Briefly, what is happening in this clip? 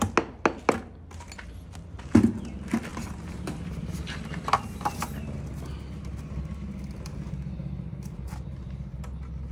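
A mallet tapping a large wall tile to bed it into the mortar on a pillar.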